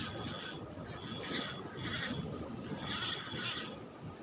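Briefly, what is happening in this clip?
Spinning reel cranked in about five short bursts, its gears whirring, as a hooked fish is reeled in.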